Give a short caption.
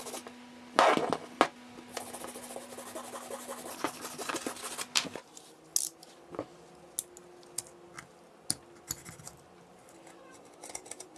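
Steel wire brush scrubbing a rusty axe head in rapid strokes.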